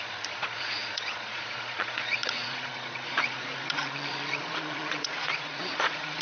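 Outdoor ambience in woodland: a faint steady insect hum, scattered light ticks and clicks, and a low hum that slowly rises in pitch.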